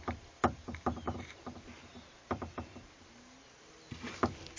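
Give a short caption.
Kayak paddling: paddle blades dipping and splashing, with water dripping and sharp knocks at irregular strokes.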